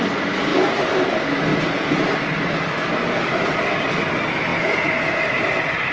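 Model trains running on a layout: a steady rumble of small motors and wheels on track.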